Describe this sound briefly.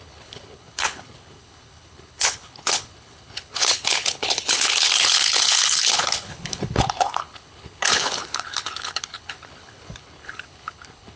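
A printed plastic wrapper being peeled and crinkled off a plastic surprise-toy ball, in several bursts of rapid crackling, with scattered sharp clicks and taps of hard plastic as the ball is handled and opened.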